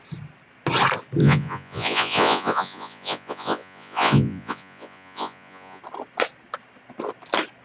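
Trading card box being torn open by hand, then a foil-wrapped card pack handled: irregular crackling, ripping and rustling of cardboard and plastic wrap, starting about half a second in.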